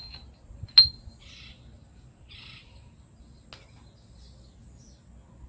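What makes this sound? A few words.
rooster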